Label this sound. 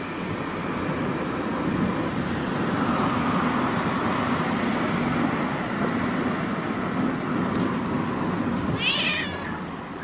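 cat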